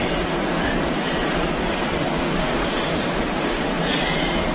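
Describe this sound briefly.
A man breathing hard from the exertion of a bodyweight workout, over a steady background hiss.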